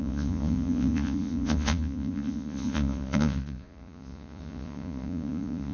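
Boat motor running steadily with a low pulsing rumble. It drops away about three and a half seconds in and comes back a second or so later at a lower pitch. A few sharp clicks and knocks sound over the first half.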